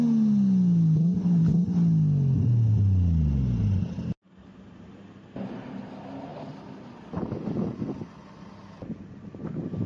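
Toyota Chaser's engine revved at the exhaust: the revs fall away from a blip, pick up in a smaller blip about a second in, then sink steadily over the next few seconds. After a sudden cut, much quieter background noise follows.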